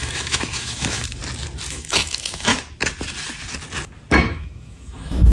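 Green husks being torn off an ear of fresh corn by hand: faint crinkly rustling with a series of short rips.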